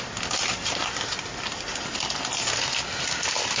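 Clear plastic packaging bags being handled and gathered up, crinkling in irregular bursts, loudest about half a second in.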